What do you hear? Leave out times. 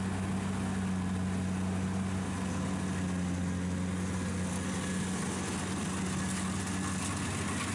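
Kubota rice combine harvester's diesel engine running at a steady speed with a constant low hum, with no revving or breaks.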